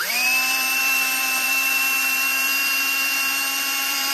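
Electric drill spinning a hinge pin in its chuck while it is polished with a Scotch-Brite pad: the motor winds up quickly to speed, runs at a steady pitch, and stops at the end.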